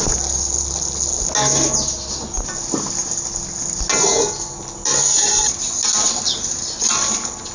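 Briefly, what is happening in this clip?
Metal spatula stirring and scraping in a steel wok.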